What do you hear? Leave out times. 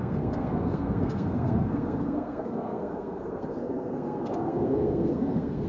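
Military fighter jet taking off and climbing away.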